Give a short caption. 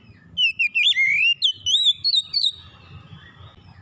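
Oriental magpie-robin (kacer) singing loud phrases of quick sweeping whistled notes.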